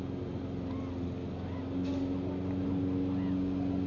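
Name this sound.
motor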